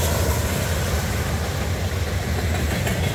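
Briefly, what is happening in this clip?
Freight cars of a manifest train rolling past close by: a steady rumble of steel wheels on the rails, with clickety-clack.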